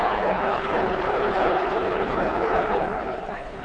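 Football stadium crowd: a steady hubbub of many spectators, easing slightly near the end.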